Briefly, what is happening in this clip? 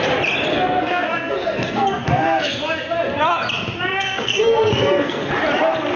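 Live game sound in a large gym: a basketball dribbling on the hardwood court, with players and onlookers calling out indistinctly, echoing in the hall.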